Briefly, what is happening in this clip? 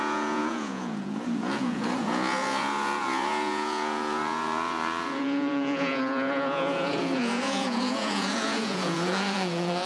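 Autocross race car engines revving hard on a loose dirt track, their pitch climbing and dropping with throttle and gear changes.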